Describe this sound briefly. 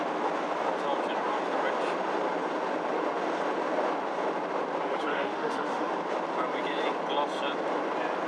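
Steady in-cabin tyre and engine noise of a car with a 1.9 diesel engine cruising along an open road, the level unchanging throughout.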